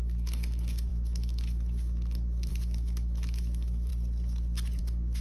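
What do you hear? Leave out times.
Photocards in plastic sleeves and toploaders being handled, shuffled and laid on a binder's plastic sleeve pages: scattered light crinkling, rustling and clicking of plastic, over a steady low hum.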